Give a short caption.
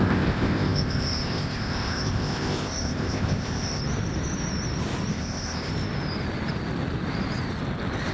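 Onboard audio from an FPV model plane in flight: a steady rush of wind over the airframe and microphone, with a high motor whine that wavers and eases off a few times as the throttle changes.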